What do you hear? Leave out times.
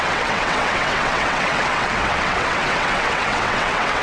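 Concert-hall audience breaking into applause as the orchestra's last chord dies away.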